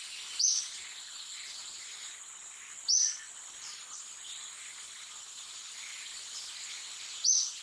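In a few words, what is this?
bird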